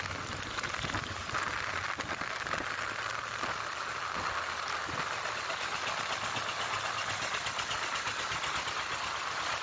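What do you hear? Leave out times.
Vehicle engines running steadily while moving along a wet road, among them the single-cylinder diesel of a công nông, a three-wheeled farm truck loaded with crushed stone, close ahead.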